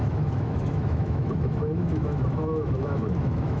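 Steady low drone of road and engine noise inside a car driving on a highway.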